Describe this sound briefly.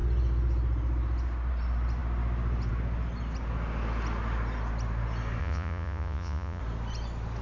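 Steady low rumble that fades slowly, with scattered faint bird chirps.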